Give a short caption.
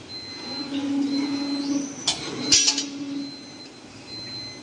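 CNC wire bending machine at work, bending steel wire into a rectangular basket frame: a run of sharp, irregular metallic clanks and clinks, with a few short motor hums between them.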